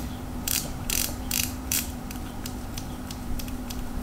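Small, sharp mechanical clicks from an antique Cyma pocket watch being handled: a ratchet-like run of four louder clicks about half a second in, then fainter scattered clicks.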